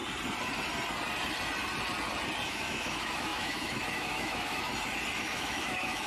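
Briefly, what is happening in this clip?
A machine running steadily with an even mechanical noise throughout.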